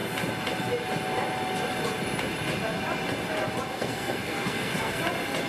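Passenger coaches of a fast train rolling past at speed: a steady rumble of wheels on rail, with clicks from the rail joints and faint thin ringing tones above.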